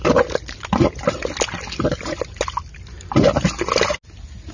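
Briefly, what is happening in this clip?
A hand and forearm squelching and sloshing in a water-filled mud hole, groping for an eel in its burrow: uneven wet splashes, some loud, with trickling water between them.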